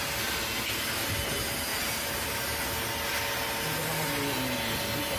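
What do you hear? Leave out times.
Steady hiss of workshop background noise with a faint steady hum, broken by a few light clicks as the switchgear's disconnect-switch linkage is handled.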